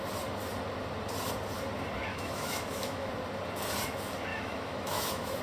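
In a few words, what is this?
knife chopping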